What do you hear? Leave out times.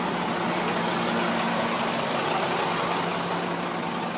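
2001 International 4900 dump truck's diesel engine idling steadily.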